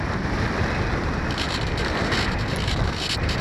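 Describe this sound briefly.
Steady, loud rush of wind over the onboard camera microphone of a radio-controlled model plane in flight.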